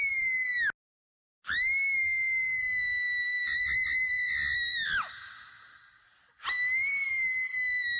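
Haunting, shrill screams held at a steady high pitch: a short one cut off abruptly, then a longer one of about three and a half seconds that drops in pitch at the end and trails off in an echo, and a third beginning near the end.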